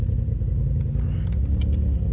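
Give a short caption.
Polaris RZR side-by-side engine running at low speed.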